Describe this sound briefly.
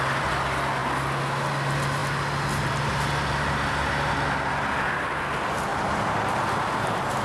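Diesel engine of a tractor-trailer running at low speed as it drives past and turns.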